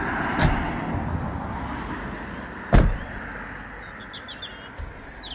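Kia Sedona's second-row seat being slid and latched: mechanical clunks over a rumbling slide, with a loud thud about two and a half seconds in.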